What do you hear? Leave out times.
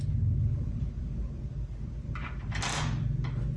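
Board game pieces being handled and set down on a table.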